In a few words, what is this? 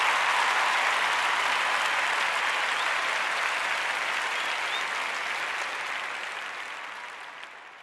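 crowd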